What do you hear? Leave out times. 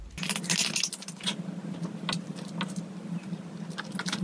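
Close-up eating sounds of soy-marinated raw crab and rice: chewing and crunching of crab shell, with scattered small clicks of a spoon on a bowl. A steady low hum runs underneath.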